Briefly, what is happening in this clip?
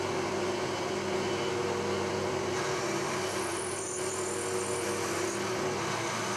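About ten sharp metallic knocks and clinks as the aluminium block is set in the milling vise.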